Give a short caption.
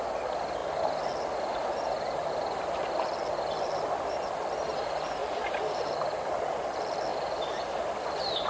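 Outdoor bush ambience.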